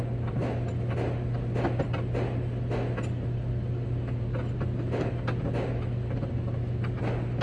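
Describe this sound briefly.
A wrench clicking and clinking on the nuts of a steel headlight mounting bracket as they are run down and tightened. Short irregular metal clicks.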